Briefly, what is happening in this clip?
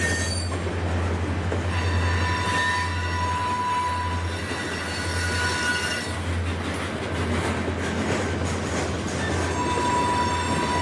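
A freight train's steel wheels squealing as the cars roll slowly through the switch into the yard: several high, steady squeals that come and go and change pitch, over a constant low hum.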